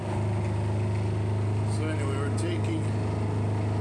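Loud, steady low machine hum with an even drone of overtones.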